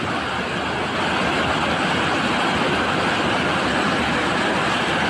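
Turbulent floodwater rushing past in a steady, loud wash of noise.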